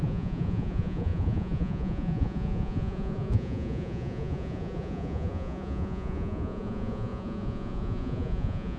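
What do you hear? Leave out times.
Heavy wind rush on the microphone at highway speed on a Honda NT1100, with its parallel-twin engine running underneath.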